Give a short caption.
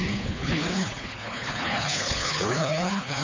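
Off-road motorcycle engine revving, its pitch rising and falling several times.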